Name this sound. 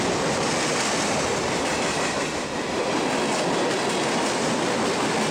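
freight train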